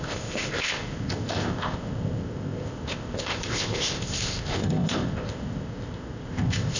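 A steel tape measure being handled: the blade pulled out and set against a metal welder case, with scattered clicks and rattles, shoe scuffs on a concrete floor, and a rustle of clothing near the end.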